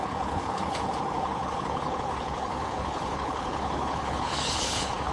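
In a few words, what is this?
machinery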